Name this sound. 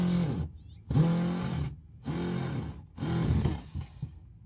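power drill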